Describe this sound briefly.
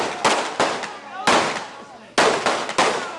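Revolvers firing blanks in a staged Wild West gunfight.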